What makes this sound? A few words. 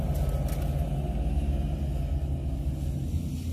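vehicle engine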